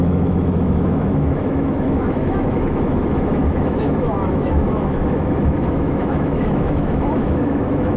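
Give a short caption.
Interior sound of a 2015 Nova Bus LFS city bus under way: the diesel engine and drivetrain run steadily, the engine note shifting in pitch several times.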